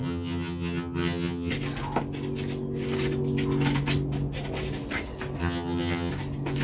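Irregular scratchy scraping and rubbing of a wooden stick worked against a dried calabash milk gourd as it is prepared, under a steady low hum of held tones.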